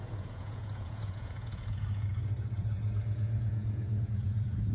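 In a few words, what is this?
car engine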